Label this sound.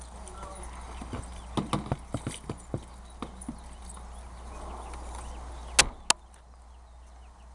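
knocks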